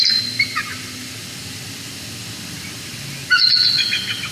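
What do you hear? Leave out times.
Bald eagle calling: three bouts of rapid, high chittering notes.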